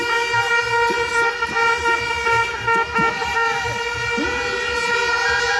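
A horn held on one long, steady note, over a low regular thumping and short shouts.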